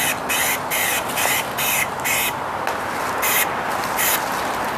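Aerosol spray paint can spraying in short hissing bursts, about two a second, then two more spaced out near the end, as red paint is laid onto a taped helmet. A single sharp click comes about three seconds in.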